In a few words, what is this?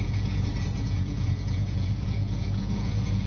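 truck engine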